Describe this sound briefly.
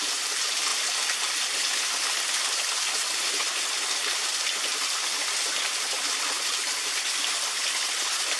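Small waterfall spilling down a rock face, a steady hiss of splashing water.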